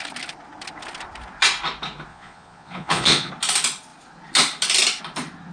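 Torque wrench with a 30 mm 12-point socket on a VW Golf Mk4 front hub nut: a string of short ratcheting rasps and clicks, irregularly spaced, starting about one and a half seconds in, as the nut is tightened back up to 50 N·m after being backed off half a turn.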